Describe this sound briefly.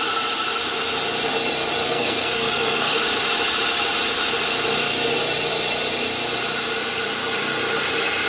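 Bandsaw running steadily, its blade cutting through a thick block of wood.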